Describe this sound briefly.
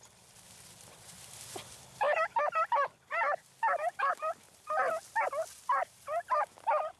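A pack of beagles baying in full cry while running a rabbit's scent trail, a fast overlapping stream of hound voices.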